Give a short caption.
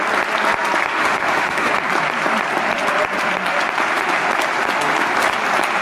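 Theatre audience applauding steadily after a ballet performance.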